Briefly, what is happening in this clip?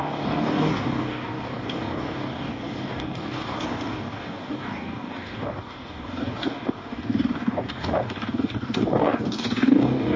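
KTM 500 EXC-F enduro motorcycle's single-cylinder four-stroke engine pulling at low speed.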